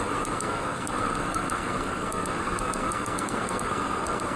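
Steady background hiss of the recording room and microphone, with faint, irregularly spaced high clicks.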